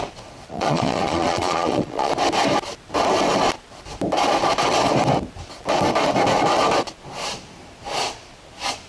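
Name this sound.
hand plane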